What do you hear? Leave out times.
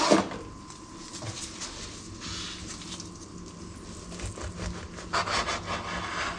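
Food being handled on a wooden cutting board.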